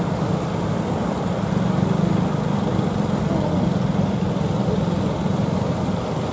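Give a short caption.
Engines of several wooden fishing boats running steadily under way, a low drone over the hiss of breaking surf.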